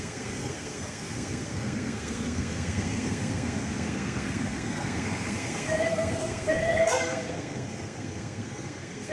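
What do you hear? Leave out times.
Tram running along a busy city street over a steady rumble of traffic.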